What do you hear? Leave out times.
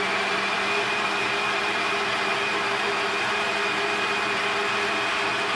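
Jug blender of a blender and food processor combo running steadily with a high whine as it purées roasted vegetables in hot stock into soup.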